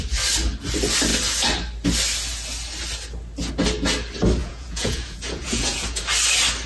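Soft, irregular rubbing and rustling with a few light knocks: kitchen things being handled during baking prep, such as paper or a baking sheet being moved on the counter.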